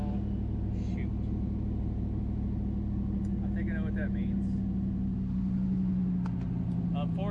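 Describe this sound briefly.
Third-generation Chevrolet Camaro's engine catching as it is started.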